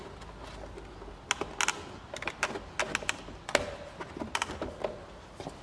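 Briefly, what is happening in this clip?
A plastic trim-removal tool prying the plastic side mirror cover off a 2016 Mercedes-Benz C300 (W205) mirror: a string of irregular sharp clicks and snaps as the cover's clips let go, with a few short scraping rasps in between.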